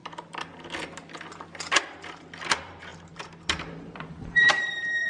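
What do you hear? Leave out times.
A run of sharp clicks and knocks.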